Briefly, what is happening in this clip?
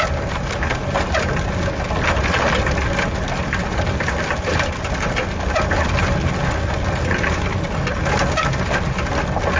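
Bicycle running: a fast, even mechanical ticking from its drivetrain over a steady low rumble.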